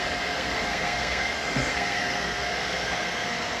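Anycubic Kobra 2 Max 3D printer's cooling fans running steadily during its auto-level routine, an even whir with a faint steady whine.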